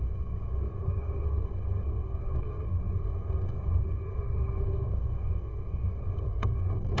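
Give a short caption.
Nissan Terrano I 4x4 driving slowly over a bumpy, muddy track, with a steady low engine and road rumble.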